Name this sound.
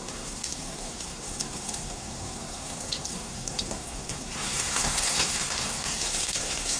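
frying pan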